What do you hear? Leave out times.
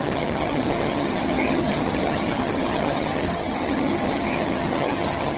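Steady outdoor background noise.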